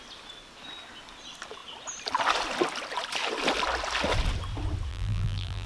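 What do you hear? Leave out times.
Shallow stream water splashing in loud bursts as hands grope among the rocks under the surface, over a low rumble.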